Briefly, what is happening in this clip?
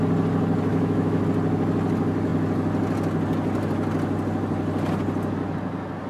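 Chevrolet Silverado's 4.8-litre V8 droning steadily at highway cruise, heard from inside the cab along with road noise.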